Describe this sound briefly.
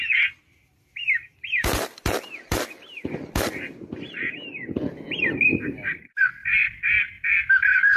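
Rapid, evenly spaced series of duck quacks.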